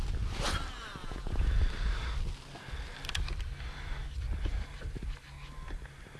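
Uneven low rumble of wind and water around a small fishing boat on a lake, with two sharp clicks, one about half a second in and one midway.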